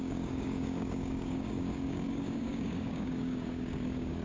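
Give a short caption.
Racing kart engine running hard at speed, heard from the driver's seat.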